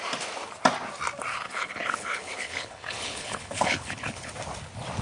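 American bully dog panting with its mouth open, a quick run of short breaths, with one sharp click about a second in.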